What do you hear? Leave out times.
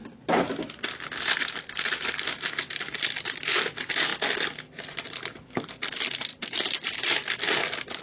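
Cellophane wrappers of trading-card packs being torn open and crinkled by hand, in irregular bursts of crackly rustling.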